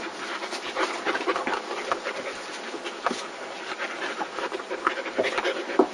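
Young German Shepherd puppy panting close to the microphone, with irregular soft rustling noises.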